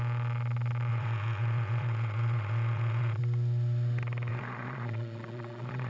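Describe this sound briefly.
Steady drone of the Piper PA-31-350 Navajo Chieftain's twin turbocharged six-cylinder Lycoming piston engines and propellers, heard inside the cockpit and made rough by vibration of the camera mount.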